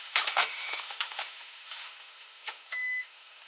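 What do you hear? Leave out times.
Chicken wings sizzling in a sweet soy-and-sake sauce that is reducing to a glaze in a frying pan, with scattered pops.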